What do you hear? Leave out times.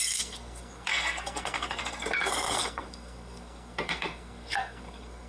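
Metal spoon clinking and scraping against a canning-jar lid and a ceramic plate as the home-canned jar is pried open and the salmon turned out.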